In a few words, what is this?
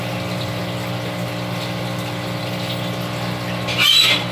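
hamster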